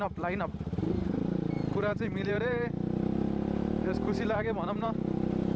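Motorcycle engine heard from the rider's seat, pulling away from about a second in with its pitch rising steadily as it accelerates, with a man's voice talking over it.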